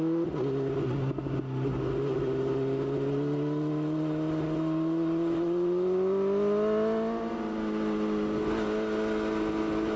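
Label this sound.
motorcycle engine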